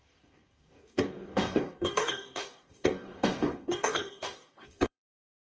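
Glassware thrown against a plywood board and smashing: a quick run of crashes and clinking, ringing pieces, starting a little over half a second in and cutting off suddenly about four and a half seconds in.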